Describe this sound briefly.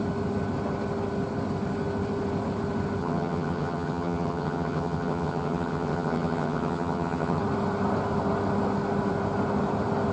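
Blomberg WNF9448 front-loading washing machine spinning its drum on an intermediate spin: a steady motor hum with a held whine.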